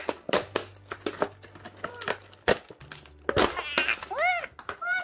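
Plastic and metallic-foil toy packaging crackling and snapping as it is pulled and torn open by hand. A few short, high, voice-like squeals rise and fall about three and a half to four and a half seconds in.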